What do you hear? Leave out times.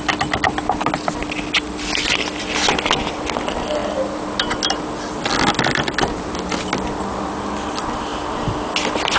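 Irregular metallic clicks and clunks from the cast-iron hand-crank wheel and loose parts of a Willcox & Gibbs sewing machine being handled on a wooden base, some single and some in quick clusters, over a faint steady hum.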